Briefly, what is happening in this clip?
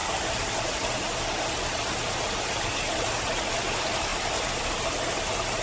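Water falling in thin streams down a rock face, a steady, unbroken rush of splashing with a low rumble underneath.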